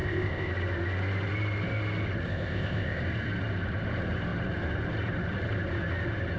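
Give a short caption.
Dirt-track race car engine running continuously at speed.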